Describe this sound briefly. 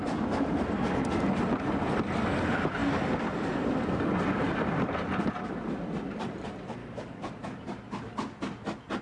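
A train of passenger coaches rolling past close by, first a loud rush of wheel and rail noise.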